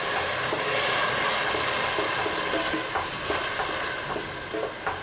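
Chopped onions sizzling steadily in hot oil, stirred with a wooden spatula that scrapes and knocks against the pan, most in the second half.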